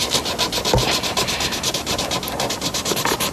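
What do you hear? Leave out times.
Marker being scribbled over paper while colouring in: a faint rubbing, with a few light ticks and taps scattered through it.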